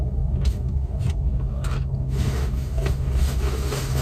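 A person biting and chewing crispy fried food, a series of crunches that grow denser in the second half, over a steady low hum.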